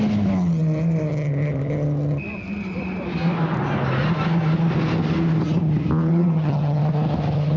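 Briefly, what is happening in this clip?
Rally car engines revving hard and changing gear as cars race past one after another on a tarmac stage, the note rising and dropping repeatedly.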